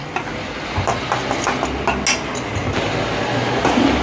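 Spoon clinking and scraping against a stainless steel bowl of melted chocolate: a series of irregular sharp clinks, the loudest about two seconds in.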